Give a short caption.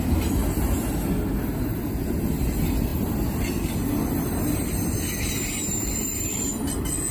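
Loaded autorack freight cars rolling past close by: a steady rumble of steel wheels on the rails.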